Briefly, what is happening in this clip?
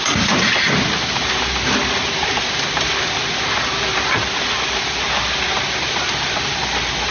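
Paper-converting machine running, turning kraft paper into board strips: a steady mechanical noise with a faint hum. Sharp clatters of board and metal break in now and then.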